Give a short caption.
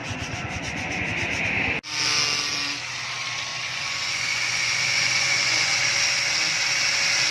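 Electric angle grinder with a sanding disc grinding a steel knife blade: a steady rasping hiss with a whine that wavers in pitch as the disc is pressed and drawn along the steel.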